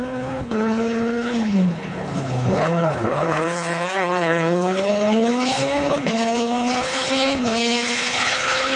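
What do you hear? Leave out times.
Rally car engine at full throttle, climbing through the gears with quick upshifts.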